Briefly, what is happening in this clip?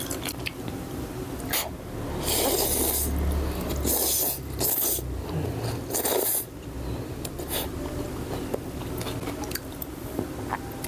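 Close-miked eating of beef noodle soup: wet chewing and small mouth clicks.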